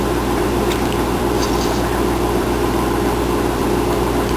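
A steady low hum of room noise, with a few faint ticks of a small carving knife cutting into a wooden figure being whittled by hand.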